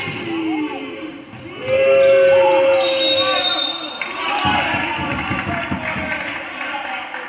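Basketball game sound on a hardwood court: the ball bouncing, short sneaker squeaks and players' voices. About one and a half to two and a half seconds in comes the loudest part, a referee's whistle blown to stop play for a foul.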